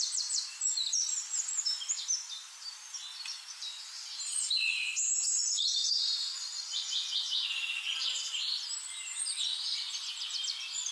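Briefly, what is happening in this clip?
Small birds chirping and singing.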